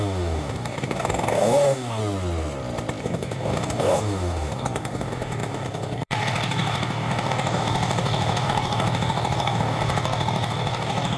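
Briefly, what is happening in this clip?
Aprilia SR50R scooter's race-built two-stroke engine, with a high-revving cylinder kit and Yasuni exhaust, idling after a fresh start.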